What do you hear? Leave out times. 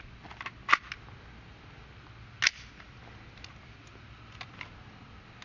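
AR-15 carbine being loaded: sharp metallic clicks and clacks as the magazine is seated and the action is worked.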